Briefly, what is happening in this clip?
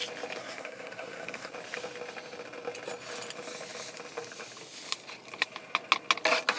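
Water squeezed from a soft bag through an inline squeeze filter, splashing into a metal pot and later trickling into a food pouch, with clicks and rustles of handling between pours.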